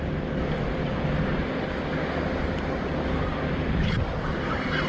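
Wind rushing over the microphone and the steady wash of shallow sea water, with a faint steady hum underneath. A short click or knock about four seconds in.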